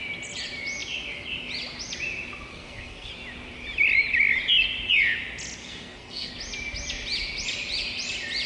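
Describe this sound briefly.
Birds chirping and calling throughout, several voices overlapping.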